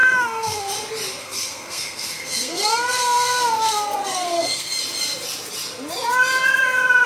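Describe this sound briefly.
Domestic cat yowling in a territorial standoff with another cat.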